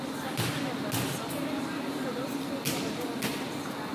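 Volleyballs being struck during practice: four sharp smacks in two pairs, each pair about half a second apart, over a steady hum.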